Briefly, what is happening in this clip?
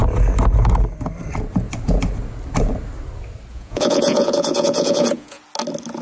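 Socket ratchet clicking rapidly as it twists out a stuck bolt, with clinks and scrapes of metal tools.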